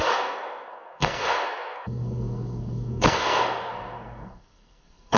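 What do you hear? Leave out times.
Two pistol shots ringing off hanging steel targets.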